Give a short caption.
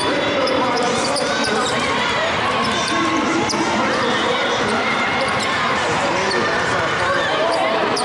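Busy indoor volleyball hall ambience: a steady babble of many players' and spectators' voices, with repeated sharp smacks of volleyballs being played and bouncing on the courts.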